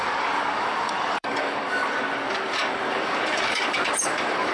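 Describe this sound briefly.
Steady street traffic noise.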